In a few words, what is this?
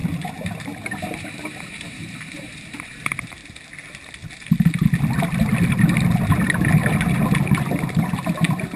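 scuba bubbles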